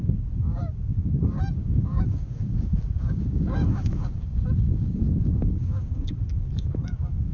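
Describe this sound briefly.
Geese honking.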